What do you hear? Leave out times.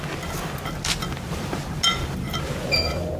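Gas torch flame hissing steadily as it heats metal in a crucible and over the ingot mould during the pour.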